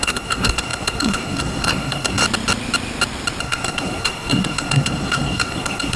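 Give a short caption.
Fast, steady ticking trill of night insects.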